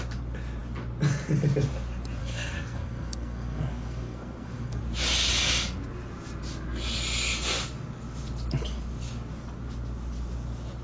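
A man's loud, noisy breaths through the nose and mouth: two strong ones about two seconds apart in the middle and a fainter one near the end, with a short low vocal sound near the start. A steady low hum runs underneath.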